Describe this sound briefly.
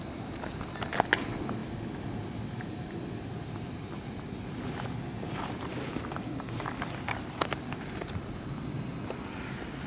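Cats squaring off in a fight.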